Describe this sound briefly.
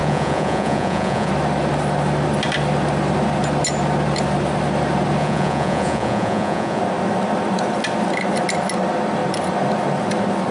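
A steady machine hum and hiss.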